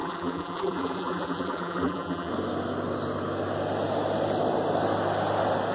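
Road traffic: a passing vehicle's engine and tyre noise with a low steady hum, slowly swelling to a peak about four and a half seconds in and then easing off.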